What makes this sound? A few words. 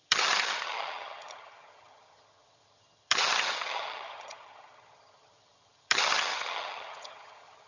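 revolver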